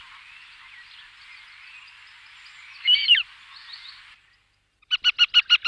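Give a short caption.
Wild animal calls.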